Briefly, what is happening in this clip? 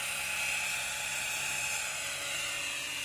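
Compass Atom 500 electric RC helicopter in flight, running on a nine-tooth pinion for gentle flying.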